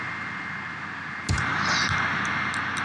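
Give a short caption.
Scattered sharp clicks of a computer mouse and keyboard.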